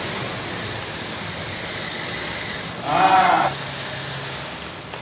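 Electric RC drift car running across a tiled floor: a steady high motor whine and tyre hiss that fades out near the end. A short voice-like call sounds about three seconds in.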